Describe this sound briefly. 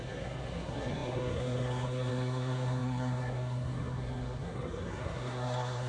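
Walk-behind lawn mower's small engine running steadily under mowing load, getting louder and quieter as the mower moves closer and farther away.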